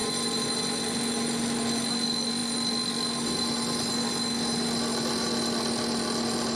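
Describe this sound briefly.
Portable RAMFAN ventilation blower running steadily, a constant rush of air with a steady hum.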